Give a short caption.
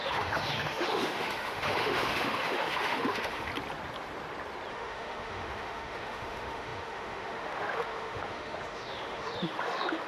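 Shallow river water sloshing and splashing as hands grope along the riverbed, over the steady rush of the flowing river.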